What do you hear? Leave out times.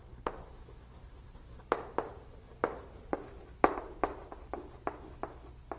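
Chalk writing on a blackboard: a string of short, irregular taps and scratches as the letters are drawn, with a brief pause between words.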